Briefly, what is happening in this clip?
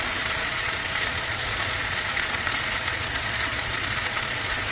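Sliced chicken breast and tomato slices sizzling in a nonstick frying pan over a gas flame, with a few light knocks as slices are set into the pan.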